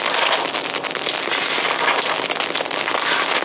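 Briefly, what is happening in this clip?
Plastic packaging and paper being handled: a dense, steady run of small crinkles, crackles and rustles.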